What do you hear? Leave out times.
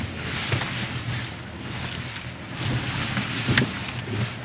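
Ineos Grenadier Utility Wagon crawling over a rough rocky trail, heard from inside the cabin: a steady low engine drone with several knocks and thumps as the wheels and body go over rocks.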